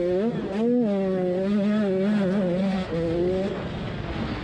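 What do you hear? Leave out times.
85cc two-stroke motocross bike's engine revving hard. The pitch climbs and falls back over and over as the rider shifts and rolls off the throttle, with a few brief lulls where the throttle is shut.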